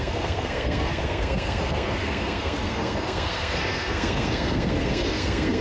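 Embraer ERJ regional jet's turbofan engines running as it rolls along the runway: a steady jet rumble, with a faint whine that shifts in pitch in the second half.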